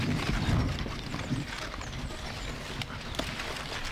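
Corn leaves rustling and crackling as a cornstalk is handled and the silk is pulled off the ear, with wind buffeting the microphone.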